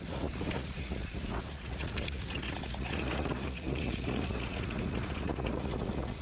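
Wind buffeting the microphone while an enduro mountain bike descends a rough trail. Tyres run over dirt and rock under a steady rush, with many small knocks and rattles from the bike.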